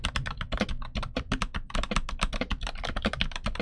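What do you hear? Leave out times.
Machenike KT68 Pro mechanical keyboard with Gateron North Pole switches and translucent ABS OEM-profile keycaps being typed on continuously: a fast, dense stream of key clacks.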